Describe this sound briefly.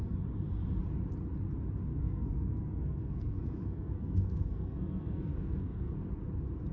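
Opel Astra H being driven: a steady low rumble of engine and road noise.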